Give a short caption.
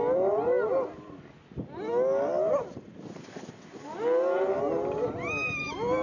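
Spotted hyenas calling: about five wavering squeals in quick succession, each sliding up and down in pitch.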